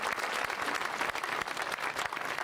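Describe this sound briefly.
Audience applauding: many hands clapping.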